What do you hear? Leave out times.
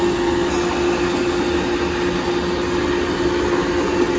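iRobot Roomba 614 robot vacuum running across carpet: a steady whirring hum with one constant mid-pitched tone through it.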